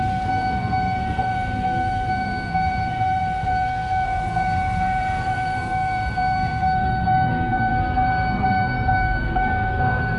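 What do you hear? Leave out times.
Level-crossing warning bell ringing in a fast, even rhythm of strikes that run together into one steady high tone, over the low rumble of road traffic.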